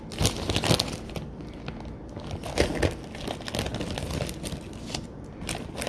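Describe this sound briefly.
Plastic bag of Sour Patch Kids crinkling in bursts as it is handled and opened.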